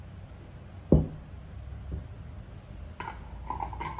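Tableware sounds as mustard is spooned from a jar onto a plate: one sharp knock about a second in, then a run of light clinks and taps of the spoon and jar near the end, with a faint ringing tone.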